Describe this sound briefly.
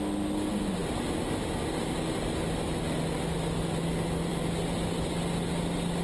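Porsche 944 Spec race car's four-cylinder engine at full throttle, heard from inside the cockpit over wind and road noise. The pitch climbs.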